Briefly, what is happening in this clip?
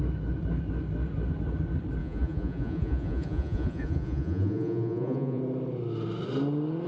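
Ford Mustang V8 engine running hard with a heavy, pulsing low rumble.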